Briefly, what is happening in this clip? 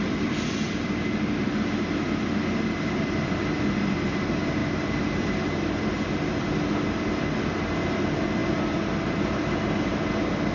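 Heavy railway track-construction machinery running steadily, with a thin steady whine over a low drone.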